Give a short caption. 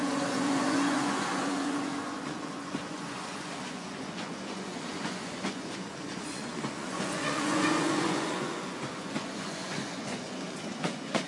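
Stadler GTW diesel multiple unit pulling out and passing close, its diesel drive giving a steady droning hum.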